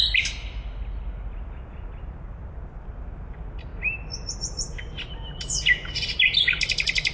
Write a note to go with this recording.
A Nightingale sings in front of the microphone, others are audible left and right in a distance. (Tascam DR-100, Audio Technica BP4025)